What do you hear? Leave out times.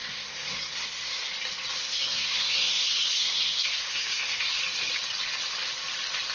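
Slices of homemade spam frying in a little oil in a non-stick pan on medium-high heat, sizzling steadily.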